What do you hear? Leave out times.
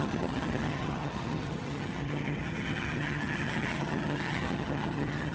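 Steady highway traffic passing at speed: cars and semi trucks, mostly tyre and engine noise.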